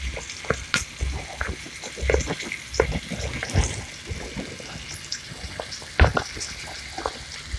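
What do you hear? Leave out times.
Flour-coated pork chop frying in oil in a stainless-steel skillet: a faint sizzle with scattered sharp pops and spatters.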